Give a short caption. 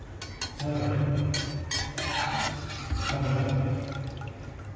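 Hot oil dripping back into the pan from fried besan sev lifted out on a slotted metal skimmer.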